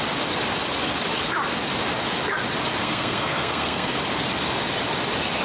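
Steady rush of flowing water, as from a stream or cascade, with two brief chirps over it.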